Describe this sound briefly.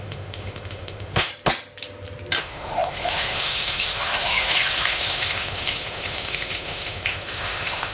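Hot oil in a steel kadai sizzling steadily as lentils and dried red chillies fry in it, stirred with a steel ladle. Before that there are scattered light clicks.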